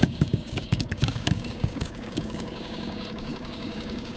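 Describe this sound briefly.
Small boat's outboard motor idling steadily.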